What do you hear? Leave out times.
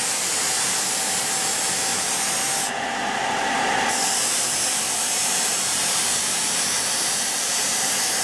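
Disc sander running with a steady motor hum while padauk wood handle scales with steel pins are pressed against the abrasive disc.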